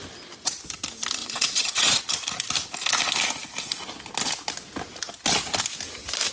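Panini Prizm Draft Picks foil card-pack wrapper crinkling and tearing as it is ripped open by hand, an irregular run of sharp crackles, loudest about two seconds in and again past five seconds.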